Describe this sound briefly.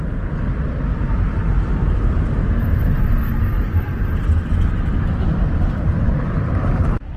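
City street traffic noise.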